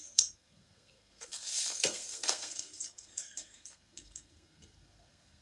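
A mascara tube being opened and handled: one sharp click just under half a second in, then about a second and a half of scraping and rustling, followed by a few faint ticks.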